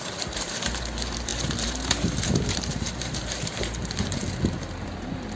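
Compostable plastic bag crinkling and rustling as it is pulled open and folded back by hand, a dense run of small crackles. A steady low hum sits underneath from about half a second in.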